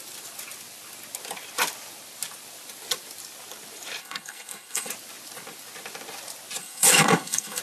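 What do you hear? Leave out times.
Scattered light clicks and ticks from plastic Zip Toggle drywall anchors being fitted.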